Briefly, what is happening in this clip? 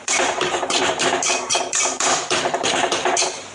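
Steel spoon stirring potato filling in a metal kadai, knocking and scraping against the pan many times, irregularly.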